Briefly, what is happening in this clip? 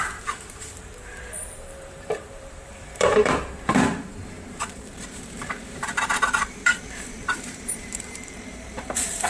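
Spatula scraping and tapping on a tawa as an egg omelet is cut into pieces, with scattered clicks and knocks.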